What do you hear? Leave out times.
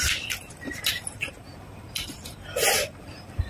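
Close-up eating sounds: chewing and crisp little crackles and clicks while fried fish is eaten.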